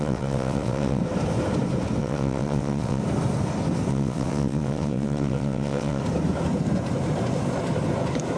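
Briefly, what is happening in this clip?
Diesel engine of a ČKD T669 diesel-electric locomotive running steadily.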